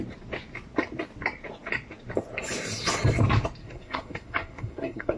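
A person chewing a mouthful of food with chopsticks in hand: a run of small wet mouth clicks and smacks, with a louder breathy sound about two and a half seconds in.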